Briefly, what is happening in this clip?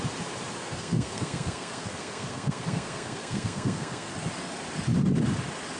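Strong wind buffeting the microphone in uneven gusts.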